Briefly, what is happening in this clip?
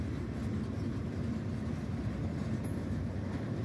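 Freight train's loaded container flatcars rolling past at track side: a steady low rumble of steel wheels on the rails.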